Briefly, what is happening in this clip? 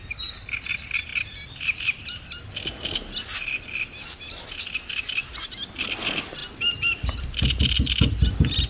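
Small birds chirping in an ambient nature recording, over the scratchy rubbing of a paper-wrapped abrasive stick hand-polishing a damascus cleaver blade.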